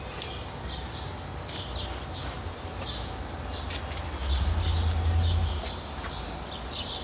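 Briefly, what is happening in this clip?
Outdoor ambience of small birds chirping again and again.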